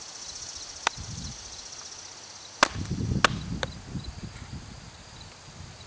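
A knife being batoned into a rotten tree stump: four sharp knocks of a wooden baton on the blade, the two loudest about half a second apart near the middle, with rotten wood crunching and breaking away after them.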